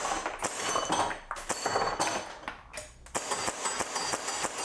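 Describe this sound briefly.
Airsoft BBs striking small steel targets, a miniature Texas Star and plate rack.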